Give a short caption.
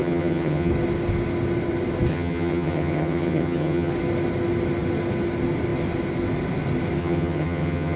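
Jet airliner cabin noise while taxiing: a steady engine hum and rumble with a constant whine on top.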